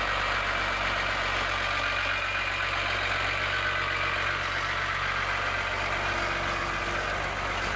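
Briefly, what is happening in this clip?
New Holland T6050 tractor engine running steadily as it pulls a plough.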